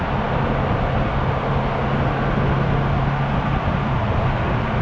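Motorcycle cruising at a steady speed through a road tunnel on a wet road: a steady, even engine hum under loud rushing wind and road noise.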